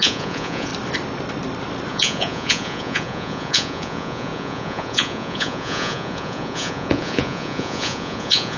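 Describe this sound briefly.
A person eating close to the microphone: chewing and mouth smacks with irregular sharp clicks of chopsticks, about fifteen scattered through the stretch.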